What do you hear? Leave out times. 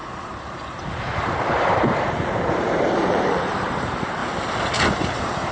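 Jet engines of a four-engine airliner climbing away after takeoff.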